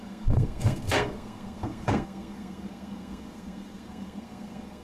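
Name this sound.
kitchen knife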